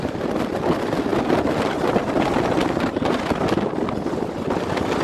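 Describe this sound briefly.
Wind rushing and buffeting over the microphone of a moving car, with road noise underneath.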